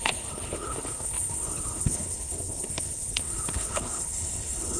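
Steady high-pitched drone of insects, with a few faint sharp clicks scattered through it.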